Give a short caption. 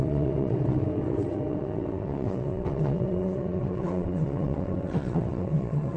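Running sound inside a Kintetsu 5211 series motor car (Mo 5212).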